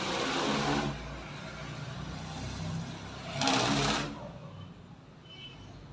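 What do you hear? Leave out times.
A dog yelping briefly in the distance a few times over a steady low hum.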